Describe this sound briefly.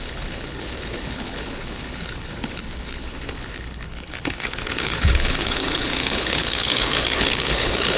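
HO scale Athearn GP40X model diesel locomotive running along sectional track, its motor, gears and wheels making a mechanical running sound.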